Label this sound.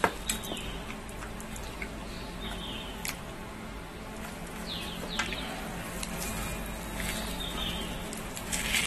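bird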